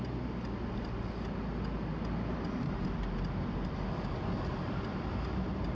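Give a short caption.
Car interior.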